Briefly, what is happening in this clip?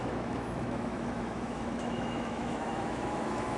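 Steady road and traffic noise heard from a moving e-bike.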